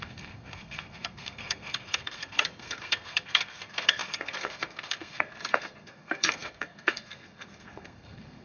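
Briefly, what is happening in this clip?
Rapid, irregular metallic clicking and ticking as a metal sprinkler riser is twisted into the fitting of an aluminium irrigation pipe.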